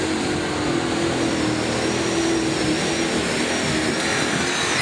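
Off-road 4x4's engine held at high revs as it churns through a muddy water hole, with mud and water splashing and spraying throughout.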